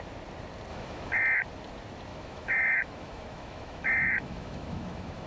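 Three short, buzzy data bursts about a second and a half apart, played through a radio: the NOAA Weather Radio SAME end-of-message code that closes the severe thunderstorm warning broadcast.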